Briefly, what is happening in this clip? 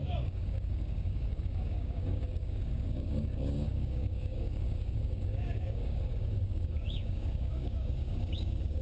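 A 1979 VW Golf GTI's engine idling steadily with a low rumble, heard from inside the car's cabin, with people's voices around it.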